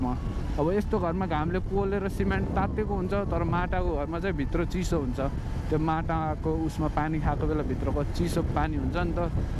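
A man talking almost without pause over the steady low rumble of a motorcycle ride.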